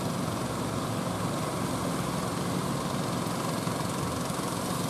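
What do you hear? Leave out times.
Heavy surf breaking along the shore, a steady, unbroken noise of the sea with a low rumble underneath.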